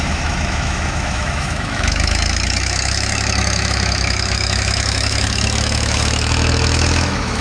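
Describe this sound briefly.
Diesel tractor engines running steadily as a New Holland TS6.140 helps a TAFE 45DI tractor haul a loaded sugarcane trailer.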